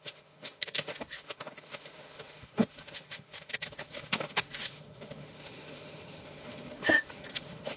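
Metal hand tools clicking and clinking at irregular intervals while the new spark plugs are fitted, with one louder, ringing metallic clink near the end.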